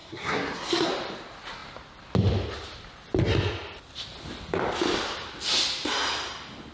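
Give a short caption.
A lifter breathing hard during heavy incline dumbbell presses with 40 kg dumbbells.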